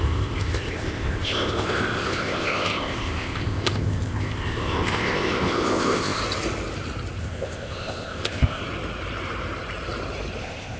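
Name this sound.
waves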